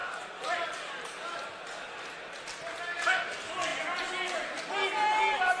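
Shouting voices from ringside during a Muay Thai clinch, loudest near the end, mixed with several dull thuds of knees, strikes and bare feet on the ring canvas.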